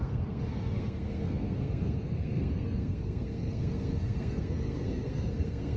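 Jet airliner engine noise at an airport runway: a loud, steady low rumble with a faint steady tone running through it, mixed with hot wind buffeting the microphone.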